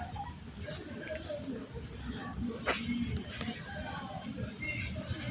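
Steady high-pitched insect trill that runs on unbroken, with a single sharp click about two and a half seconds in.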